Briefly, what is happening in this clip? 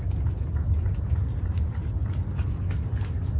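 A steady chorus of crickets trilling: one continuous high-pitched tone that never breaks, over a low steady rumble.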